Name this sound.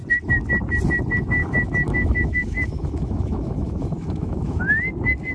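whistle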